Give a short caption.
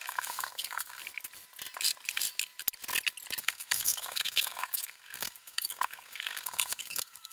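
Metal wire pet-pen panels being handled and fitted together: a busy run of short clicks, scrapes and squeaks.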